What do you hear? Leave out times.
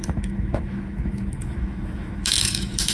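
Small screws being turned out of a laptop motherboard with a precision screwdriver: scattered faint metallic clicks and clinks, with a few louder short clatters.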